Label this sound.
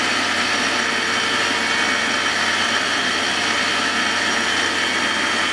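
metal lathe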